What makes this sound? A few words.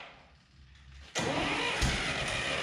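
tractor engine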